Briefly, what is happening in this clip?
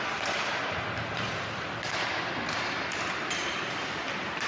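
Ice hockey in play in an arena: a handful of sharp clacks of sticks on the puck and the puck off the boards, over a steady hum of skates on ice and the arena.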